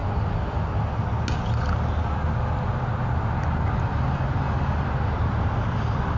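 Steady low rumbling background noise, with one sharp crack about a second in: a cricket ball striking the bat in the nets.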